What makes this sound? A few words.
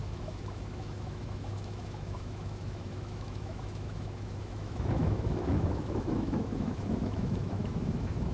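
rain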